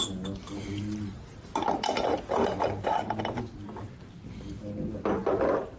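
Glassware clinking and knocking on a tiled bench as glass jars and test tubes are handled: a short ringing clink at the start, a flurry of clicks and knocks about one and a half seconds in, and two more knocks near the end.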